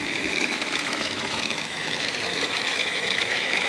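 Battery-powered TrackMaster toy engine running along plastic track: a steady whir of its small electric motor and gears.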